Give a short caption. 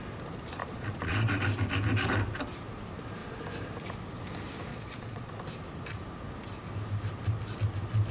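Small needle file rasping in quick back-and-forth strokes on a small metal part of a Stanley 71 router plane's depth adjuster, in several short runs with pauses between. The filing eases a spot where the adjuster still binds.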